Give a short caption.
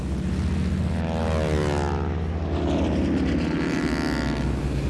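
Biplane radial engines and propellers running in a dogfight.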